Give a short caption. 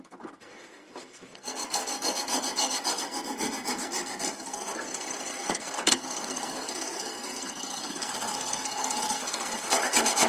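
A thin blade scraping flaking paint and rust off a metal model car body in short, irregular scratching strokes.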